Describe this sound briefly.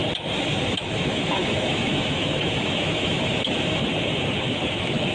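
Metal hammer blows on a seized bolt in a roto packer's impeller, struck to drive it out.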